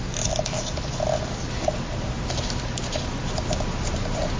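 Play-Doh being pressed and kneaded by hand into a plastic mold: quiet soft squishing with scattered small clicks and taps of fingers against the plastic.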